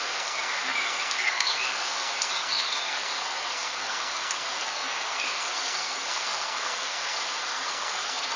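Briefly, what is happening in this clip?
Steady rain falling, an even hiss of many drops.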